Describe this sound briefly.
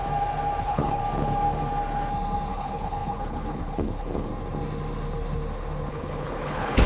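Military jet engine heard from inside the cockpit in flight: a steady high whine over a low rumble.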